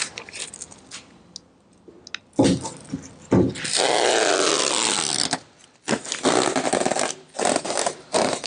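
Masking tape being peeled off the roll and laid along an aluminium boat hull: one long rip of about two seconds starting about three seconds in, with shorter rips and taps before and after it.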